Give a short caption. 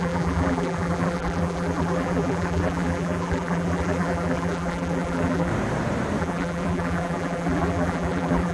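Steady rushing of a waterfall, falling water spilling over rock ledges into a pool, an even wash of sound that does not let up.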